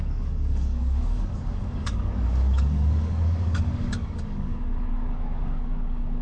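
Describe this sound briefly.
Refuse truck engine running while driving, heard from inside the cab.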